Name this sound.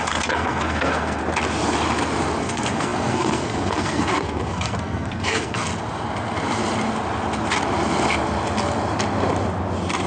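roller skates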